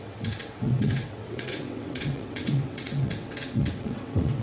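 Front drag knob of a Shimano Nexave spinning reel clicking as it is turned, about a dozen short, sharp clicks at uneven spacing, some in quick pairs. The clicks come in coarse, widely spaced steps.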